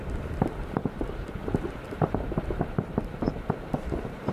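Fireworks display: aerial shells and ground effects going off in a rapid, irregular run of booms and pops, about five a second, over a low rumble.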